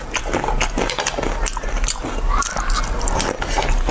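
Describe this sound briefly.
Close-miked chewing with rapid, irregular wet mouth clicks and smacks, the typical sound of eating for a mukbang microphone.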